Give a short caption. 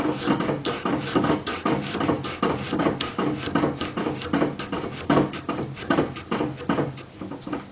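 Beaver VBRP milling machine's end mill cutting a cast-aluminium part: a fast, irregular clicking chatter.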